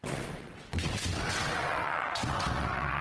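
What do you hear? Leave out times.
Kendo sparring: bamboo shinai cracking against armour and stamping feet thumping on a wooden floor, over long drawn-out kiai shouts from several fencers.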